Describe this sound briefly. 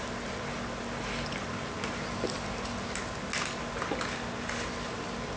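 Crisp KFC fried chicken being torn apart by hand and eaten.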